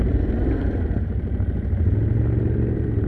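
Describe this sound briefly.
Yamaha Grizzly 700 ATV's single-cylinder engine running at low speed, its pitch rising and falling with the throttle.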